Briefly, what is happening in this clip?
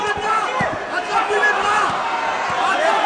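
Spectators shouting and calling out, many voices overlapping without a break, with a few dull thuds.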